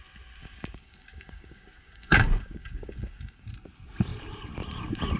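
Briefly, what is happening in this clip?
Underwater sound of a spearfishing dive heard through a camera housing.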